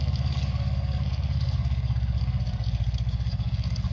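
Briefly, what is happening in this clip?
Diesel engine of a Mahindra Jivo 305 DI 4WD mini tractor running steadily under load while it drives a Shaktiman rotavator tilling soil.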